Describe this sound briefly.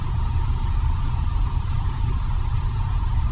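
Steady low hum with a faint even hiss, background noise picked up by the recording microphone, with no distinct events.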